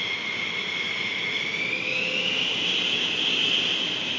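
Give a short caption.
Twin-engine F-15E Strike Eagle jet fighters taxiing, their turbofan engines giving a high, steady whine over a rushing noise.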